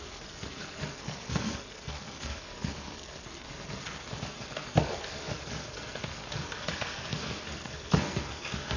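Plastic electrical box extension ring being handled and pushed into an outlet box by hand: scattered light clicks and knocks of plastic on plastic. The sharpest snap comes about halfway through, and another near the end.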